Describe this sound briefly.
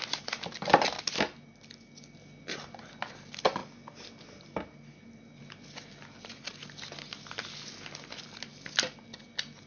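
Clear plastic food wrapper crinkling and rustling as it is handled and pulled open, with scattered sharp clicks and taps of cardboard and plastic packaging.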